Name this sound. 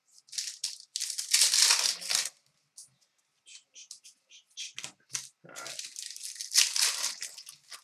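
wrapper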